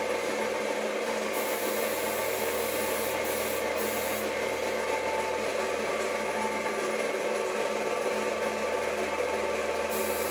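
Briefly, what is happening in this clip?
An air compressor runs with a steady mechanical drone.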